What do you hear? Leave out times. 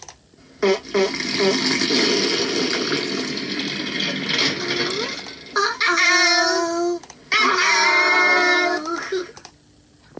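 Teletubbies episode audio played through a computer's speaker.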